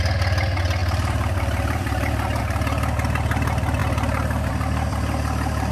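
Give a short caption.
Marine V8 engine with a two-barrel carburetor idling on a bench test stand.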